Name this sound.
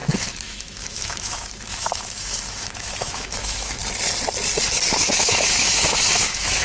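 plastic bag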